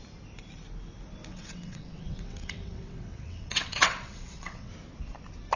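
Plastic toy fruit pieces and utensils being handled, making a few short plastic clicks and knocks: a faint one about one and a half seconds in, the loudest cluster about three and a half seconds in, and another about five and a half seconds in.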